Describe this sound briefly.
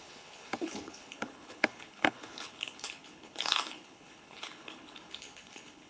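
Blue British Shorthair kittens crunching dry kibble: irregular sharp crunches and clicks as they bite and chew.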